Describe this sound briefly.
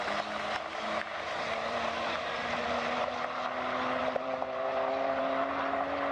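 A twin-turbo EcoBoost V6 Ford Flex and a turbocharged BMW launching side by side at full throttle.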